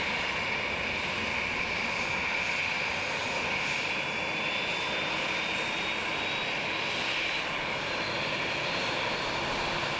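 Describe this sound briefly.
Airliner jet engines whining steadily and loud from an Airbus A319 being pushed back by a tug.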